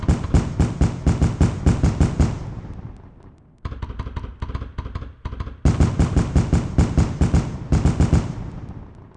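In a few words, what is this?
fireworks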